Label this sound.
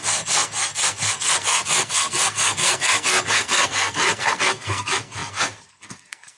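hand saw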